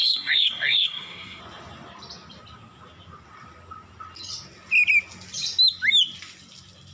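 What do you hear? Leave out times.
An oriental magpie-robin singing.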